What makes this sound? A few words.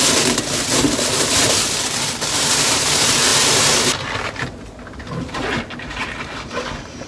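plastic sheet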